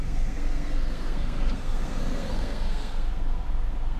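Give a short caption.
Car engine heard from inside the cabin, idling as a low, steady rumble while the car stands still, with other traffic passing outside.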